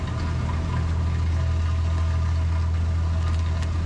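Sportfishing boat's engine running steadily, a low, even drone.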